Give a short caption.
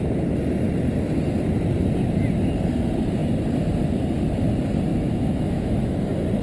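Steady rushing wind buffeting on an action camera's microphone as it moves across the beach, a dense low noise with no separate events.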